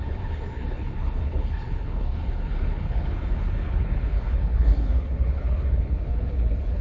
Huashan Road, Shanghai - Line 11 (Shanghai Metro)
from Jiaotong University Station to Xujiahui station, Walking through the subway station, Binaural recording, Zoom H6+ Soundman OKM II